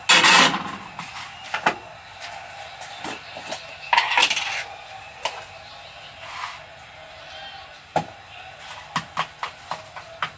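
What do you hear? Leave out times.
Kitchen clatter.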